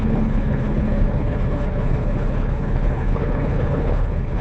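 Truck engine running steadily while driving, with road noise, heard from inside the cab as a continuous low drone.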